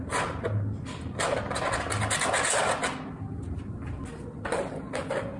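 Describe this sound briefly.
Palette knife spreading and scraping thick oil paint on a stretched canvas: brief scrapes mixed with many sharp taps and knocks of the blade against the canvas.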